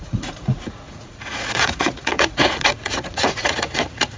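Scissors cutting through a card tag: a quick run of crisp snips and paper rustle that starts about one and a half seconds in.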